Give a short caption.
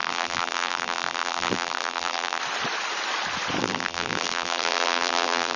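Water running steadily down a rock cascade into a garden pond: a constant, even rushing.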